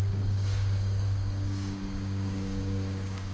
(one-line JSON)
{"description": "Meetfactory, and art residency place in Prague, recorded during the performance of Handa Gote troupe.", "latitude": "50.06", "longitude": "14.41", "altitude": "197", "timezone": "Europe/Berlin"}